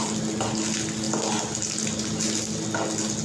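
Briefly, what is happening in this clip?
Wooden spatula stirring boiled rice in a hot nonstick kadhai.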